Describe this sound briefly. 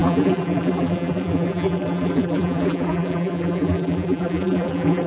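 DAF SB220 single-deck bus with Optare Delta body heard from inside the passenger saloon while under way: the diesel engine running steadily under load, with road and body noise.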